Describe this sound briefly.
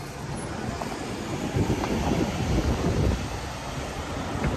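Wind buffeting the microphone, uneven and gusty, over city street traffic.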